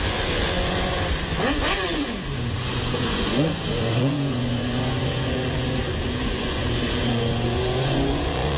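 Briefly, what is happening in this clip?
Sport motorcycle engine running under way, its pitch slowly rising and falling with the throttle, over a steady rush of wind noise.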